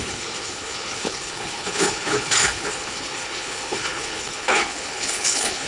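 A few short taps and clicks as a child's black Velcro-strap school shoes are put on and fastened on a tile floor, the sharpest two about two and a half and four and a half seconds in.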